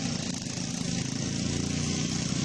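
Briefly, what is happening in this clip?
Riding lawn tractors' small gasoline engines running steadily as the tractors are driven around, over a steady hiss.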